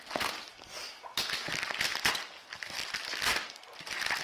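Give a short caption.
Plastic wrap around a cardboard box crinkling and tearing as it is cut and pulled open with metal snips, with sharp clicks here and there.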